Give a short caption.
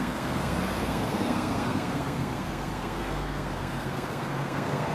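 A vehicle engine running with steady road and traffic noise, heard from inside a moving vehicle.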